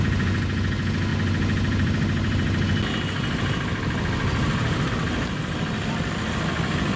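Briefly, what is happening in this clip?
Loud, steady street noise: a crowd of people talking over one another, mixed with motor vehicles running.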